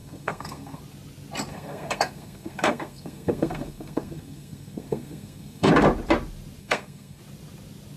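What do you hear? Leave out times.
Plastic cat flap clicking and clattering as a cat noses at it and pushes through: a run of sharp clacks.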